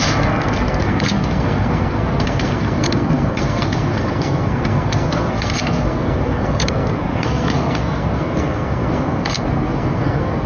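Steady outdoor city hum with scattered short, sharp crackles and pops, in a lull between fireworks bursts.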